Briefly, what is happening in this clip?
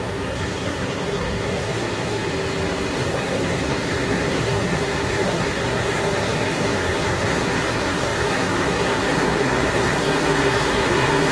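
Rubber-tracked 100 HP paddy tractor running steadily as it tills flooded mud with its rotary tiller, growing louder as it draws near.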